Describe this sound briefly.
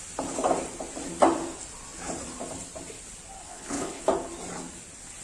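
Wooden spatula stirring and scraping a thick gram-flour and coriander dough in an aluminium kadhai.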